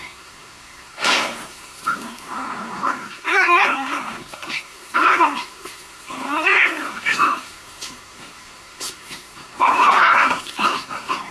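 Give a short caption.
Small dogs (Chihuahuas and a Miniature Pinscher) growling and yapping in short, irregular bursts while playing.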